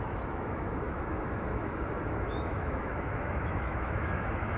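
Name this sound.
jet airliner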